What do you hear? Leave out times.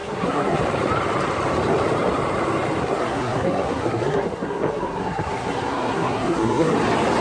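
Motorcycle being ridden, its engine running under steady wind and road noise.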